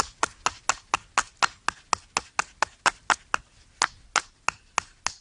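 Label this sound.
knife carving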